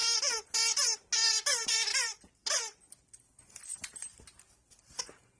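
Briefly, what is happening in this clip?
A puppy biting a green squeaky toy snake, setting off a fast run of short squeaks that each fall in pitch.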